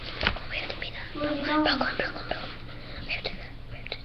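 A child's faint whispering and soft voice, with a brief pitched murmur in the middle, and a few small clicks of handling and toys.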